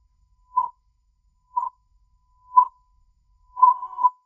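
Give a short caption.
Radio time-signal pips, the Greenwich Time Signal.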